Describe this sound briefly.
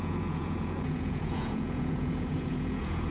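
JCB 3DX backhoe loader's diesel engine running steadily at an even speed.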